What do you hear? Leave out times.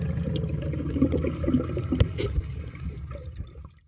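Muffled underwater sound of water washing around the camera, under a boat engine's steady low drone carried through the water.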